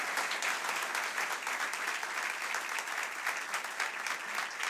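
Audience applauding: many hands clapping steadily, easing off slightly toward the end.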